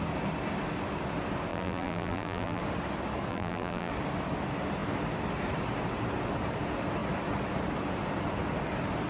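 Continuous conveyor-belt fryer line running: a steady, even hiss with a faint low hum underneath.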